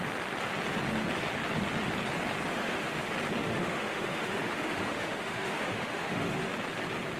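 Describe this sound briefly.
Heavy thunderstorm rain pouring steadily.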